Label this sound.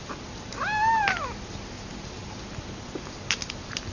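kitten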